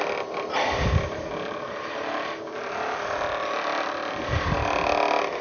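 Handheld electric vibration massager running steadily against a patient's back, a continuous mechanical buzz, with a deeper rumble swelling briefly about a second in and again near the end. The vibration is used to relax the back muscles before a chiropractic adjustment.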